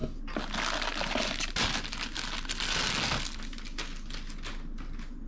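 A plastic bag crinkling and rustling as a spinning reel is pulled out of it, with a few sharp clicks among the rustle. The rustling stops about three and a half seconds in, leaving a few light clicks.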